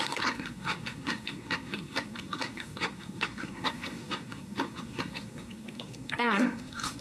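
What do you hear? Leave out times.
A person chewing food, french fries among it, close to the microphone: a steady run of small wet clicks and crunches from the mouth.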